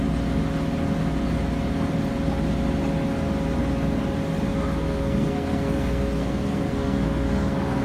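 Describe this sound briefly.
Steady mechanical hum of aquarium pump and filtration equipment, holding several even tones over a low throb.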